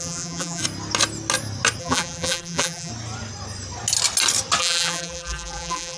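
Light wooden clicks and knocks, several single ones in the first three seconds, then a short cluster of clicking and scraping about four seconds in as the wooden broom handle is fitted into the socket of the broom head.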